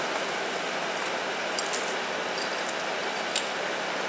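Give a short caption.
Steel crane chain and hooks clinking as they are hooked onto a bulk bag, with several sharp metal clinks.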